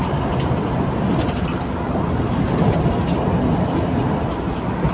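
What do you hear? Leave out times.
Steady road and engine noise inside a moving car's cabin.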